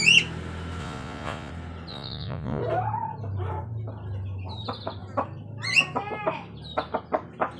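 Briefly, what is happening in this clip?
Rooster clucking, with high bird chirps.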